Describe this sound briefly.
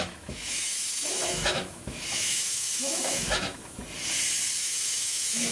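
Compressed starting air hissing through a 1910 Cooper-Bessemer single-cylinder two-stroke engine in four long blasts as its flywheel turns over, the gaps between them growing longer. The engine is being air-started but does not fire, with low thumps between the blasts.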